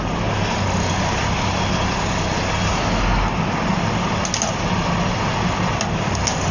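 Doosan MT41 articulated dump truck's diesel engine running steadily at low revs as the truck creeps down off a lowboy trailer, with a few sharp cracks in the second half.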